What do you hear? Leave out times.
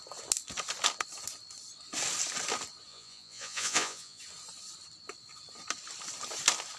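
Wood campfire crackling and popping, with irregular sharp cracks of varying loudness.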